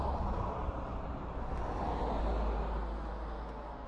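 A road vehicle going past: a rush of tyre and engine noise that swells and then fades, over a steady low rumble.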